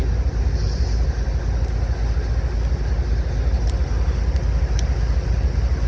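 CSX diesel-electric locomotive standing with its engine running, a steady low rumble.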